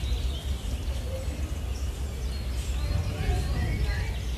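Indoor public ambience: a steady low rumble under faint, distant murmuring voices and scattered high chirps.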